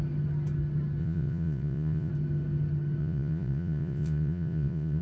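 Cabin noise of a Boeing 737-800 taxiing. The CFM56-7B engines at taxi power and the cabin air make a steady drone with a strong low hum, over a low rumble from the taxiway.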